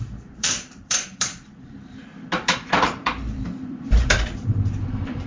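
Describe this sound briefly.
Metal tools and bicycle parts knocking and clacking as a bike in a repair stand is worked on by hand.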